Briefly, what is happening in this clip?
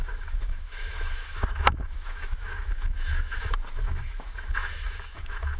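Muffled low rumble with scattered knocks and bumps from a firefighter's body-worn camera as he moves and handles gear.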